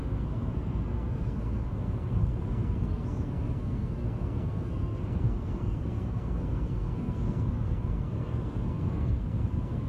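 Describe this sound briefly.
Steady low rumble of a car driving at highway speed, heard from inside the cabin: tyre and engine noise.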